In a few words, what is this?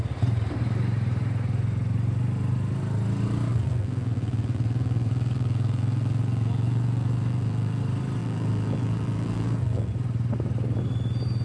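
motorcycle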